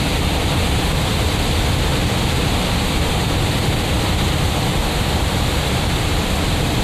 alexanderplatz, sa. 14.06.2008, 17:20
very intense exhaust-air plant, malodour of the restaurant 200m above
Berlin, Deutschland, 14 June 2008